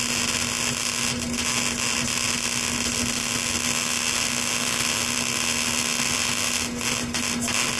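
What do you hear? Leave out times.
Electric arc welding: the arc's steady crackling hiss over a constant electrical hum, dipping briefly a few times when the arc breaks.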